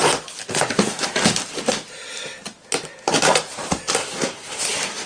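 Packing tape being slit and torn on a cardboard box and the flaps pulled open: irregular bursts of scraping, tearing and cardboard rustling, loudest about a second and a half and three seconds in.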